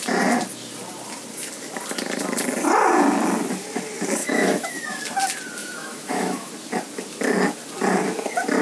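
A litter of three-week-old Jack Russell terrier puppies play-growling as they wrestle, in short bursts, the longest and loudest a little past two and a half seconds in. A thin high whine slides downward about four and a half seconds in.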